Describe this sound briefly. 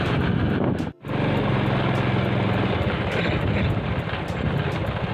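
Motorcycle engine running at a steady speed while riding, with rushing road and wind noise.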